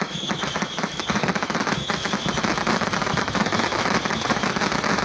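Ground-launched fireworks firing in quick succession: a dense, continuous run of pops and crackle, with a thin high whistle running through it.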